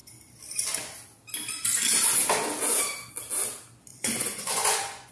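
Electrical wires rustling and scraping as they are pulled through a metal ceiling-fan down rod, in four or so short bursts of handling noise.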